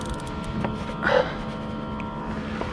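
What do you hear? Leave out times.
Water lapping against a plastic fishing kayak's hull over a steady hum, broken by a few short, sharp knocks and splashes.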